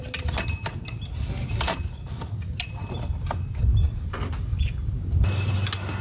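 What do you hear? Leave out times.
Telescoping antenna mast being pushed up by hand, its sections rubbing and scraping as they slide, with many small clicks and knocks.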